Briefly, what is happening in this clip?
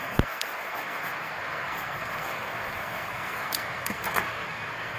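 A split birch log set down on a stacked pile of firewood with one sharp wooden knock.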